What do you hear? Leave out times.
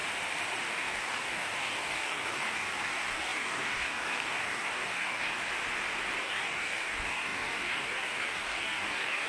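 Shallow mountain stream running over stones and small riffles between boulders: a steady, even rush of water.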